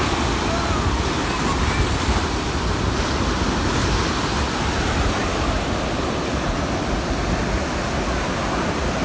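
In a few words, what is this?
ocean waves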